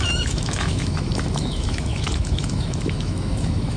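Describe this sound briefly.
Thick groundnut and tomato stew simmering in an enamelled cast-iron pot, its bubbles popping in a dense crackle.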